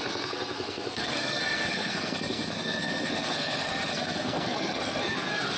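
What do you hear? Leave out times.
Boeing CH-47 Chinook helicopter flying overhead: its tandem rotors beat rapidly over the whine of its turbine engines.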